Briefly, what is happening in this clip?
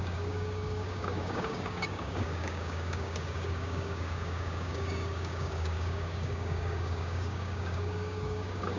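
Komatsu D31P bulldozer's diesel engine running steadily, with scattered clanks.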